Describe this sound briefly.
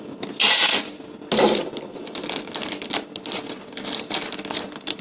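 Small metal 1/4-inch D-ring screws clinking against each other and tapping on a tabletop in irregular clicks, with plastic packaging bags crinkling in short bursts as they are handled.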